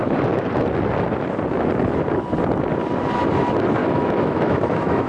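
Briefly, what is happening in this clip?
Wind buffeting the microphone in gusts, a rushing, fluttering noise from thunderstorm winds on open prairie.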